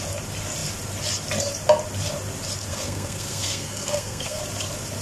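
Whole spices being stirred in hot oil in a pan: scattered scrapes and clicks of the utensil against the pan over a light sizzle, with one sharp clack about two seconds in.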